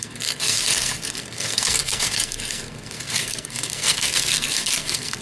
Sound effects > Natural elements and explosions
Crush of leaves beneath feet
Leaves beneath feet
underbrush, crush, walk, crunch, leaves